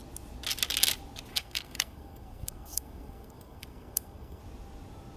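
Plastic Lego bricks clicking and clattering as they are handled and snapped together: a quick cluster of clicks about half a second in, then a few scattered single clicks.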